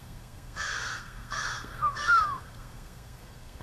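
A bird calling three times in quick succession, the last call sliding down in pitch.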